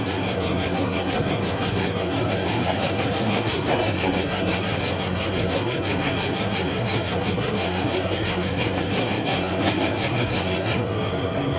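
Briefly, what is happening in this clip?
A saw cutting steadily through a slab of dried fish, an unbroken rasping with a low hum under it.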